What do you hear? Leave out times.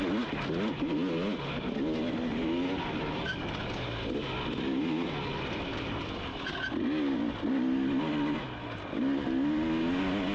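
Dirt bike engine under hard riding, its pitch rising and falling again and again as the throttle is opened and chopped through the gears.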